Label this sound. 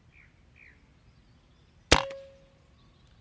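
air rifle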